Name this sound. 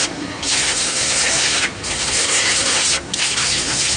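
aerosol spray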